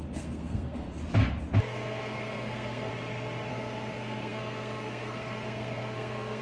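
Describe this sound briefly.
Two sharp knocks.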